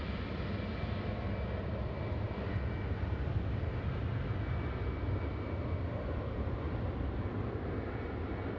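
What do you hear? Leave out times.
Jet airliner's engines.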